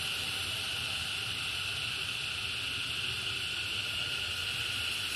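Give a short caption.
A chorus of insects keeps up a steady, high-pitched shrill drone that neither rises nor falls.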